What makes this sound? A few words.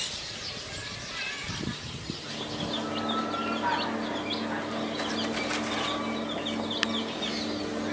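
chick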